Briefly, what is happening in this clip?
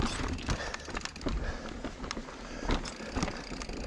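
Full-suspension mountain bike (2021 Giant Reign Advanced Pro 29) ridden over rocky trail, heard from the bike's camera: tyres rolling on rock and dirt, with many sharp knocks and rattles as it hits bumps.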